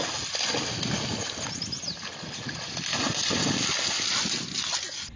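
A dog bounding through shallow river water, its feet splashing in quick repeated strides. The splashing stops abruptly near the end.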